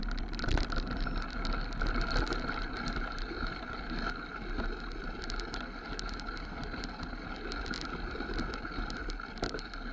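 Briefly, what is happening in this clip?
Mountain bike riding fast down a dirt forest trail, heard from a camera mounted on the rider or bike: tyres rolling over dirt and roots under a steady rushing noise.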